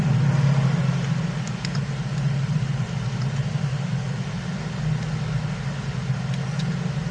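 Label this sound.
traffic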